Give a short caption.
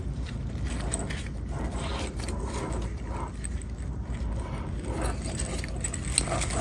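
A 3D-printed PLA+ articulated dragon being flexed and handled in gloved hands: its plastic segments click and rattle against each other.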